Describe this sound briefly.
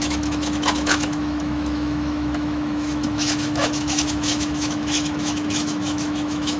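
A hand rubbing and scrubbing the louvred plastic side grille of an evaporative air cooler, giving bursts of scratchy rubbing strokes. A steady low hum runs underneath.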